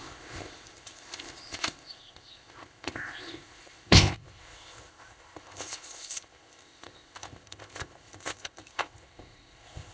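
Someone getting into a Mazda 6 with the engine off: rustling, keys jangling and clicking in the ignition, and a heavy thump about four seconds in as the driver's door is shut. Near the end a faint steady low hum comes in as the ignition is switched on, before the diesel is started.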